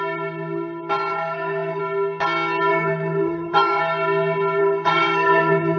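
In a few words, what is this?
church bell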